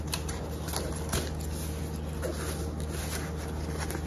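Cardboard packaging being worked off a plastic dustpan and broom: light rustling and scraping of card, with a sharp click about one and a half seconds in.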